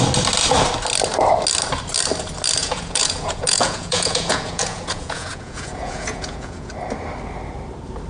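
Socket ratchet wrench clicking in short runs, about two clicks a second, as a plug on the motorcycle's final drive is wound out; the clicking stops about five seconds in.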